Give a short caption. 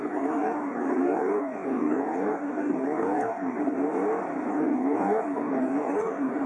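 Ferrari 312 T4's flat-12 Formula One engine being warmed up: it idles steadily.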